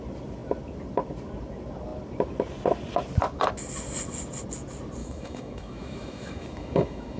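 Small plastic Littlest Pet Shop toy figures handled and set down on a hard table: light clicks and taps, coming quickly about two and a half to three and a half seconds in, then a brief rustle, and one more sharper click near the end.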